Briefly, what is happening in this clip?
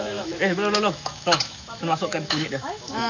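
Chopped shallots, garlic and ginger frying in oil in a wok: a sizzle, with a metal spatula stirring and scraping, and several sharp knocks against the pan.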